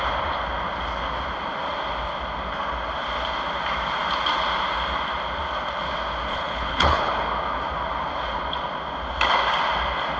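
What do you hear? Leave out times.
Ice hockey play in an indoor rink: a steady hiss of skates and arena noise, with a few sharp knocks from sticks and puck.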